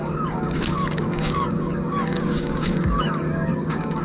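Many faint bird calls, short and overlapping, over a steady low hum.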